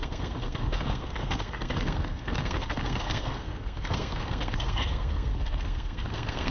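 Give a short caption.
Mountain bike riding fast down a dirt forest trail: wind rushing over the handlebar or helmet camera's microphone, tyres rolling over earth, leaves and roots, and frequent clicks and rattles from the chain and frame over the bumps.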